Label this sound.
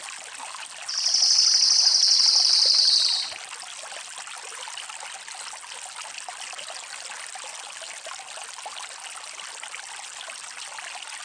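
bird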